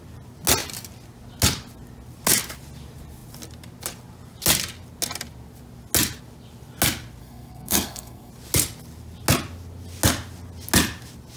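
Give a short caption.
A golf club repeatedly smashing the broken parts of an Acer CD drive.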